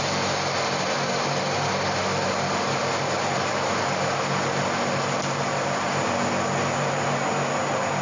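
Pratt & Whitney Model C engine lathe running under load through a deep facing cut across a 6-inch steel bar with a CNMG carbide insert, the cut tearing off chips. Steady, even machine noise over a low hum and a thin high whine, with a single sharp click about five seconds in.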